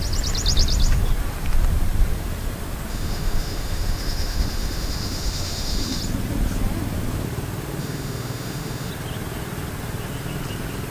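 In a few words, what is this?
outdoor ambience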